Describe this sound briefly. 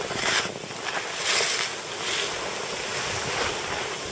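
Skis sliding and scraping over packed snow while skiing downhill, with wind noise on the microphone.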